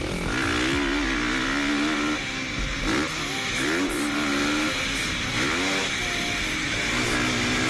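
KTM 450 SX-F motocross bike's single-cylinder four-stroke engine revving hard under the rider, its note climbing and dropping back several times as the throttle is opened and closed.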